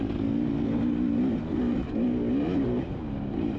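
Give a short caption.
Off-road dirt bike engine being ridden hard, its pitch rising and falling steadily with the throttle.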